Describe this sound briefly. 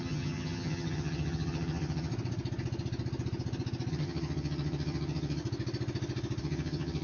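A boat engine runs steadily at cruising speed, loud and low.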